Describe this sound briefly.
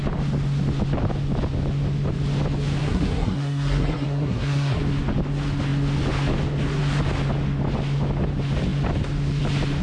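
A fishing boat's engine running at a steady drone.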